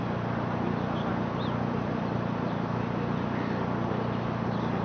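Steady low outdoor background rumble, with a couple of faint high chirps about a second in.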